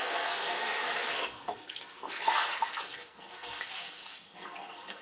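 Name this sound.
water tap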